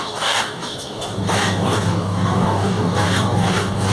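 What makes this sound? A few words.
machine hum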